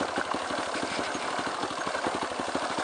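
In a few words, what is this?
motorcycle engine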